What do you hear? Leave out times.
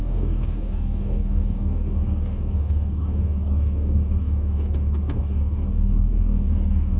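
Jeep TJ engine running at low revs as it drives over snow, a steady low drone heard close from the hood.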